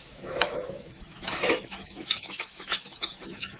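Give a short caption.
Close-miked wet chewing and squelching of spiced, cooked head meat and skin, mixed with sticky tearing as pieces are pulled off the skull by hand. There is an irregular run of short smacks and clicks.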